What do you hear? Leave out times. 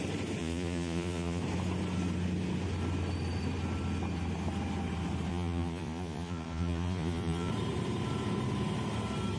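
Diesel engines of heavy construction machines running steadily, with a reversing alarm beeping over and over. Later a higher-pitched reversing beeper takes over.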